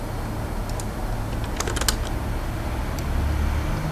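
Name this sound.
computer keyboard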